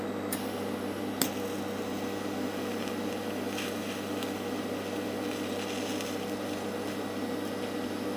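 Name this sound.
TIG welder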